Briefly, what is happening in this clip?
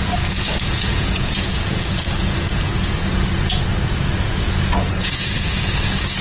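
Eggplant pieces sizzling in hot deep-frying oil, a steady faint hiss with a few light clicks.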